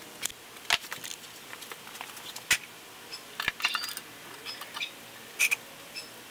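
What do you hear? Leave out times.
Irregular sharp metallic clicks and clinks of hand tools and parts against a bare Ford Duratec 3.0 engine as it is assembled by hand.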